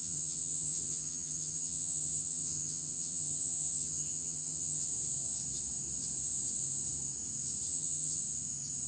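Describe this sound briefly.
Insect chorus, a steady high-pitched trill that swells and fades in a slow, regular pulse.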